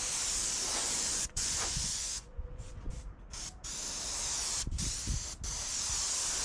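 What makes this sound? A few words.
paint sprayer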